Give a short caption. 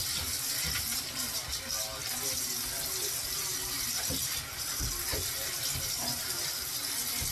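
Water running from a bathroom sink tap into the basin during scrubbing.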